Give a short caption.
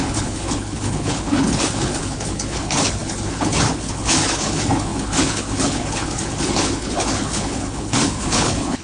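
Fishing boat's engine running steadily under rushing spray, with many sharp knocks and slaps as tuna are jerked out of the water on poles and land on the deck.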